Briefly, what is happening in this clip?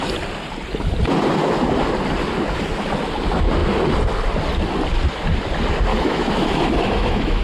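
Small sea waves washing against a rocky shore, with wind buffeting the microphone in low gusts.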